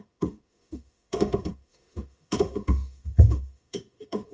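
A spanner clicking and knocking against the banjo bolts and fuel-pipe fittings of Amal Concentric carburettors as the bolts are tightened: a string of short, irregular metal clinks, the loudest about three and a half seconds in.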